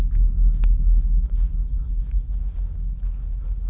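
Deep low rumble, with a few faint clicks over it about a half and one seconds in.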